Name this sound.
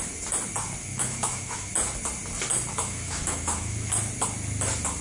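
table tennis ball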